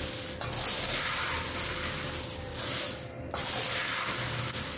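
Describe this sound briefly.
Slotted steel ladle stirring a large steel bowl of dry fried snack mixture (sev, ribbon chips, peanuts), the crisp pieces rustling and scraping against the steel in repeated irregular strokes.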